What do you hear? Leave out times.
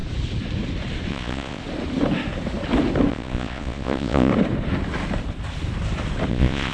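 Wind buffeting the action camera's microphone during a downhill run on snow, a steady rumble. Over it, the rough hiss of edges scraping across tracked snow comes in surges at intervals.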